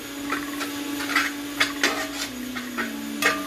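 A spoon stirring and scraping masala in a cooking pan, in short repeated strokes about every half second to a second, over a steady low hum.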